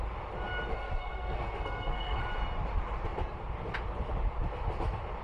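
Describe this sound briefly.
Indian Railways passenger train running at speed, heard from an open coach door: steady rail clatter and a loud low rumble.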